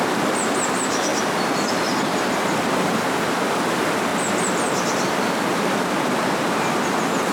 Griffith Park, Dublin, Co. Dublin, Ireland - Wind and birds in the willows at River Tolka
Bealtaine workshops with older people exploring the soundscape and landscape of the River Tolka as it flows through Griffith Park in Drumcondra, Dublin. Recordings were made through a series of walks along the river. The group reflected on these sounds through drawing and painting workshops in Drumcondra library beside the park